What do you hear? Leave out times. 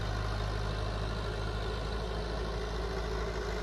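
Heavy diesel earthmoving machinery running at a steady pace, with a deep, even engine note.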